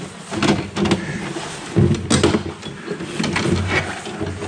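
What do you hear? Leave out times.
Bundles of electrical wires rustling and scraping as they are handled and sorted inside a distribution board, with many scattered sharp clicks and knocks.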